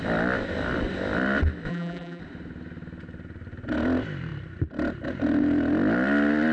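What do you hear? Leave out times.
Motocross bike engine heard from on board, revving up and down several times.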